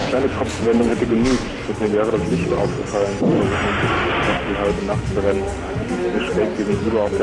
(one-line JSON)
{"date": "2008-01-09 13:22:00", "description": "monate lang brannte hier nach einbruch der dunkelheit hinter vorhängen ein rotes licht. seit einigen wochen bleibt das fenster dunkel.", "latitude": "52.49", "longitude": "13.42", "altitude": "45", "timezone": "Europe/Berlin"}